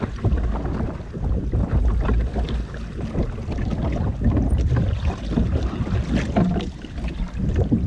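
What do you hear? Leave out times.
Wind buffeting the microphone over sea water splashing and sloshing against a small outrigger boat's hull.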